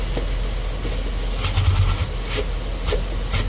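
Bristle paintbrush sweeping dust off a loudspeaker's woofer cone and rubber surround: scratchy brushing strokes, with a few soft low bumps about one and a half seconds in, over a steady low hum.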